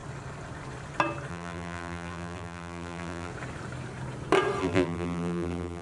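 Chicken pieces simmering and sizzling in their juices in a stainless steel pan, over a steady low hum. A spatula taps the pan once about half a second in, and near the end a glass lid is set down on the pan with two ringing clanks.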